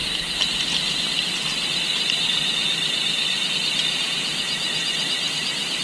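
Steady high chirring of insects, with a few faint clicks from the metal spreader light fixture being handled.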